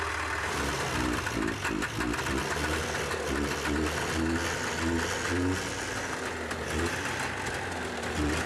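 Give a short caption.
Snowcat's two-stroke engine firing up and running steadily at fast idle, blowing out oil built up in the muffler.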